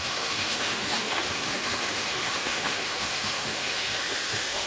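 Squid pieces, still partly frozen, sizzling steadily in hot oil in a nonstick wok while being stirred with a wooden spatula; the water coming off the thawing squid gives the frying a wet, bubbling hiss.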